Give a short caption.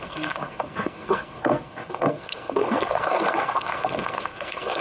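Canoe paddle strokes in calm water: splashing and dripping off the paddle blade.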